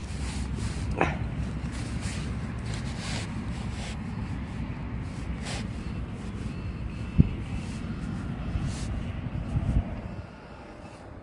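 Low rustling and handling noise of a dug clump of soil and turf being searched by hand, with a few soft knocks. The steady rumble drops away about ten seconds in.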